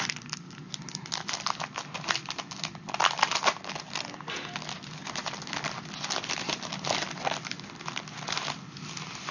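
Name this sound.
plastic bag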